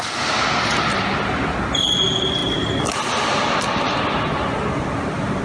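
Honor guard's boots striking the marble floor in a slow ceremonial march: sharp, echoing cracks about every three seconds, three loud ones and a few fainter.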